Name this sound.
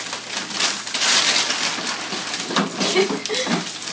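toy handling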